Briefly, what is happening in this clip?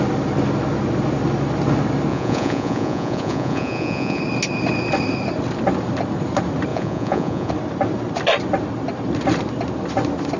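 Lorry engine and road noise heard from inside the moving cab, with small rattles and clicks throughout.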